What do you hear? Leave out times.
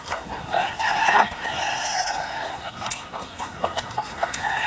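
Chickens clucking and calling as they peck at azolla offered through wire mesh.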